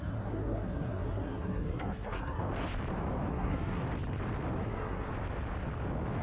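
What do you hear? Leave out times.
An engine running steadily, its low hum held under a loud rush of wind on the microphone.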